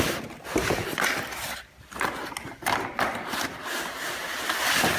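Cardboard toy packaging being handled: irregular knocks and clicks from the box flaps and insert, with a scraping rustle later on as the plastic toy is slid out of the box on its cardboard tray.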